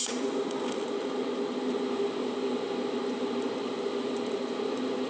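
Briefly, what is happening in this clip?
TIG welding on thin steel.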